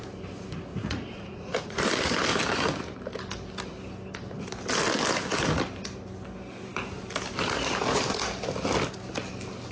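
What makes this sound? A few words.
plastic bag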